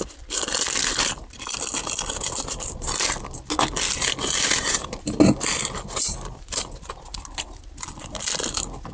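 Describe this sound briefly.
Plastic instant-noodle packets and seasoning sachets crinkling and being torn open, in irregular crackles and rips.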